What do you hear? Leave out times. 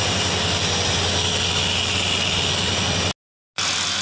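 Power tool spinning an abrasive wheel on a threaded rod inside a steel towing socket's bore: a steady low machine hum.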